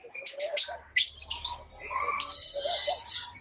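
Small parrots (lovebirds) chirping: a string of short, high chirps and clicks with brief gaps between them.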